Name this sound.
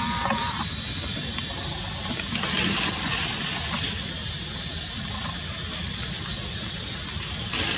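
ambient noise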